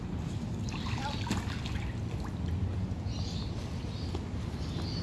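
Light water trickling and lapping at a swimming pool's edge over a steady low rumble, with a few faint bird chirps.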